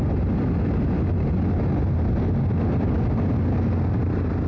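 Motorcycle riding along at road speed: a steady engine drone mixed with wind rushing over the bike-mounted camera's microphone.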